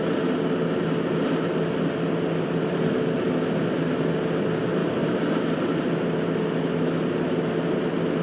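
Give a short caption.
Fertilizer unloading machinery running with a steady, unbroken mechanical drone: an inclined conveyor belt and a thrower carrying granules from the hopper wagons into the warehouse.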